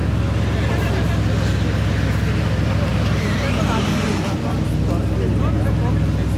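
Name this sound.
car engine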